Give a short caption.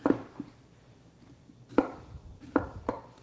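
Chef's knife slicing zucchini into thin coins on a wooden cutting board: about eight sharp chops at an uneven pace.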